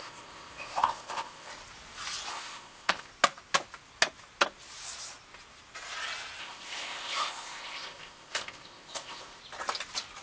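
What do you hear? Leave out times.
Hand building work with tools: quick runs of sharp taps and clicks, alternating with stretches of scraping.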